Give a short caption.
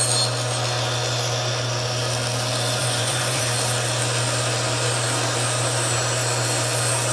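Band saw running with a steady motor hum while its blade cuts through a thin board, trimming around a triangle on a tilted table to leave a bevelled edge.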